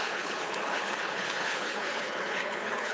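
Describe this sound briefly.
A convoy of team cars passing close by on a country road, tyres and engines going by steadily, while the cars sound their horns.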